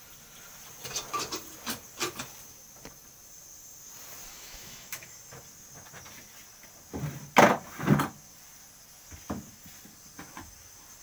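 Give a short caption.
Crickets chirring steadily in the background, with scattered soft knocks and rustles from handling.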